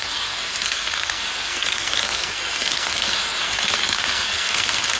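HO-scale model E5 series shinkansen running on KATO Unitrack: a steady rattling of its wheels rolling on the rails with fine clicking, growing louder as the train approaches.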